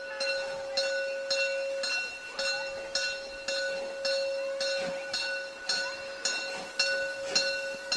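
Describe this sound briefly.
Coaches of a departing train rolling over the tracks, fading out.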